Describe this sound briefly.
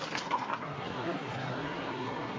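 Caterpillar 352F XE excavator's Cat C13 diesel engine running steadily under load as the hydraulics work the boom, while its bucket scrapes and scoops broken concrete rubble, with scattered clattering knocks of concrete chunks.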